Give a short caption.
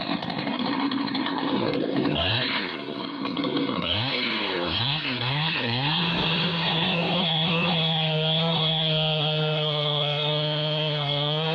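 Husqvarna 3120XP, a large 119 cc two-stroke chainsaw, running at full throttle as its long bar cuts into a thick tree trunk.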